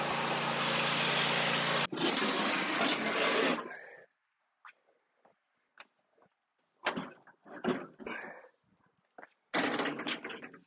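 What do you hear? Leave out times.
Simplicity Regent riding lawn tractor's engine running steadily while the tractor is driven; it cuts off suddenly. After a short pause come several short scraping knocks as the mower deck is shoved across the concrete floor under the tractor.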